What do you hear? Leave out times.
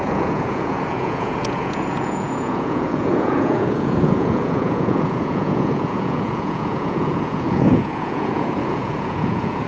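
Street traffic: car and truck engines idling and moving off as a steady rumble.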